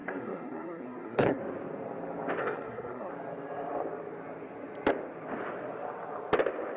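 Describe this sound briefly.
Mil Mi-8-family military helicopter flying overhead, its rotor and turbines making a steady drone.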